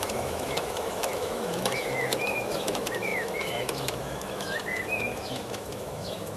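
Birds singing in short chirps and whistled phrases over a steady low background murmur, with scattered light clicks.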